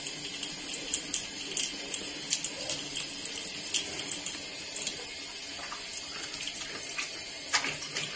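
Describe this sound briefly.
Water running steadily from a bathroom sink tap into the basin, with irregular small splashes as hands are rubbed and rinsed under the stream.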